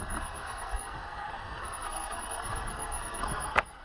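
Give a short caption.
Mountain bike riding fast down a dirt forest trail: tyres running over dirt and roots, the bike rattling and knocking over bumps, and wind buffeting the microphone.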